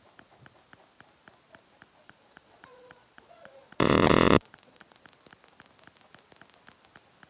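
A chicken gives one loud, brief call, about half a second long, near the middle. Faint regular ticking runs underneath at about four ticks a second.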